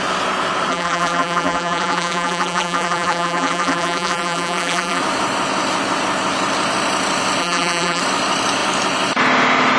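Engines running steadily with a constant low hum. About nine seconds in, the sound jumps suddenly louder to a closer, slightly higher-pitched hum of the excavator's idling engine.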